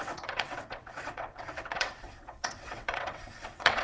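Self-extracting cap of a Rotor crankset being screwed by hand into the crank arm: irregular metal rubbing and scraping with a few small clicks, the loudest about four seconds in.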